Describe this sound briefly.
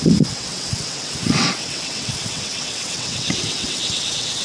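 Steady high-pitched drone of insects over a summer field.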